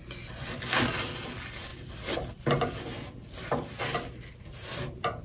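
Plastic spatula scraping and knocking against a skillet as English muffins are turned and nudged over semolina: a handful of brief, faint scrapes.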